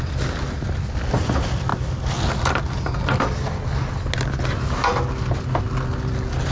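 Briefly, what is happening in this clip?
Scattered light clicks and knocks of plastic items being picked up, turned over and set down on a table, over a steady low rumble.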